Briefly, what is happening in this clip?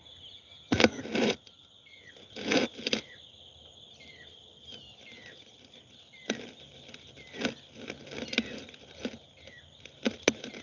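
Outdoor ambience: a steady high drone of insects with a bird repeating short falling chirps.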